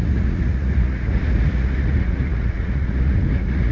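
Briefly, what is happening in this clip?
Loud, steady wind rumble on the built-in microphone of a Drift HD action camera on a moving Yamaha motorcycle, recorded without an external microphone.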